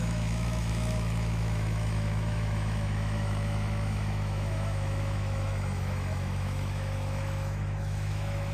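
New Holland 3630 tractor's diesel engine running steadily, a deep even drone with a thin steady whine above it.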